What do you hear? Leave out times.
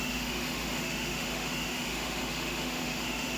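2016 Audi A6 engine idling steadily after being started remotely from a phone app.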